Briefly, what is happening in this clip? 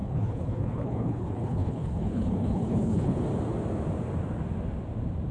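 Wind buffeting the microphone.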